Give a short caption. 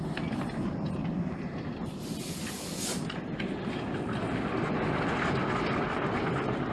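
Coal-fired miniature steam locomotive running slowly along the track.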